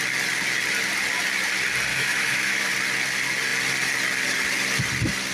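Steady low mechanical hum with a faint hiss behind it. A few dull low thumps come in near the end.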